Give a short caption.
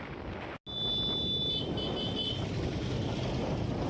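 Road traffic heard from a moving vehicle: steady engine and tyre noise with wind on the microphone, and a few short high horn toots.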